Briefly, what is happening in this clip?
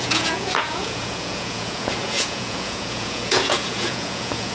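Dough being worked by hand on a wooden table: scattered sharp knocks and taps as the dough and a plastic scraper meet the wood, over a steady low hum.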